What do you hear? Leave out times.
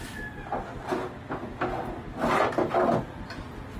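Kitchen cabinet drawer with a plastic cutlery tray being pulled out on its runners and handled.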